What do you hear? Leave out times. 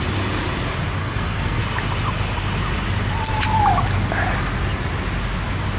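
Domestic turkeys.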